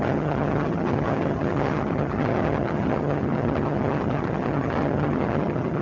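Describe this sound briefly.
Loud, steady wind buffeting the microphone of a phone carried on a moving motorcycle, with the motorcycle's engine and road noise beneath.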